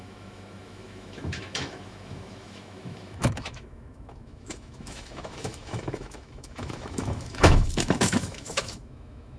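Clicks and knocks of someone getting into a car, with a car door shutting about three quarters of the way in as the loudest sound, amid more handling clicks.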